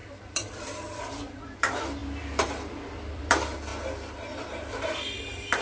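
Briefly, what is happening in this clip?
A metal spoon stirring milk and vermicelli in a steel pan, scraping the pan and knocking against its sides and bottom in irregular clinks, several of them sharp and loud.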